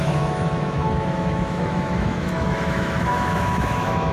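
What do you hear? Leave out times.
Church bells ringing.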